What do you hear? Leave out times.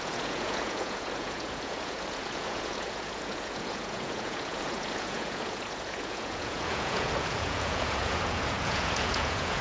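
Steady rushing outdoor noise with no distinct tones, like running water or wind through the trees.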